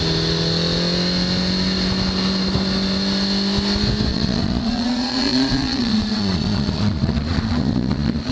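2003 Kawasaki ZX-6R's inline-four running through a full Hindle titanium exhaust, revs climbing steadily under acceleration. About six seconds in the pitch drops sharply at an upshift, then starts climbing again, while wind noise builds near the end.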